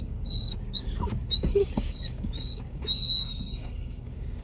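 A dog whining with excitement in about five short, high-pitched whimpers, one rising and falling about one and a half seconds in. Under it runs the low, steady road rumble of the car cabin.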